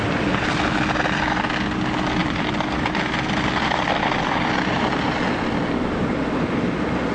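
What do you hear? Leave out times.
A steady, loud engine roar.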